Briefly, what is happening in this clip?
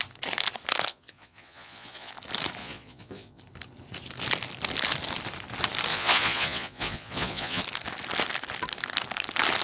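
Plastic candy packet crinkling as it is handled close to the microphone.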